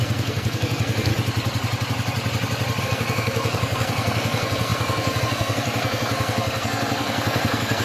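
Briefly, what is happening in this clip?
Ducati Diavel's V-twin engine idling steadily.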